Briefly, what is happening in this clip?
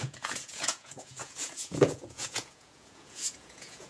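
A deck of oracle cards being shuffled and handled by hand.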